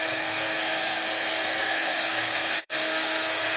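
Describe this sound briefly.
Electric hand mixer running steadily with a motor whine as its beaters whip mango cake batter in a glass bowl.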